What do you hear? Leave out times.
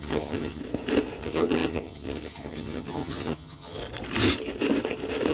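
Close-miked biting and chewing of mouthfuls of crushed ice: a dense, continuous run of sharp crunches and crackles.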